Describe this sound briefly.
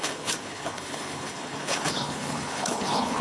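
Scattered plastic clicks and knocks from a Hyundai Veloster folding side-mirror housing and its wiring connector being handled and pulled apart.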